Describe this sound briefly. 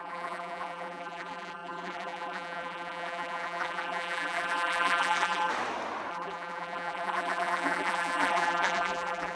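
Airbus A320-214's two CFM56 turbofan engines on final approach.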